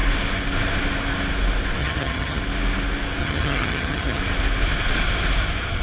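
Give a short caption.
Snowmobile running at speed on a groomed trail.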